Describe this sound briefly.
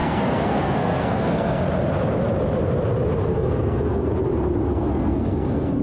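A large high-power rocket on an N-class motor, heard from a camera riding on it in flight: a loud, steady rush of motor and air.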